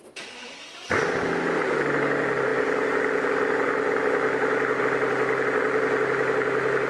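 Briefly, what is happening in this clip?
The 2007 Mercedes-Benz S65 AMG's 6-litre twin-turbo V12 being started: the starter cranks briefly.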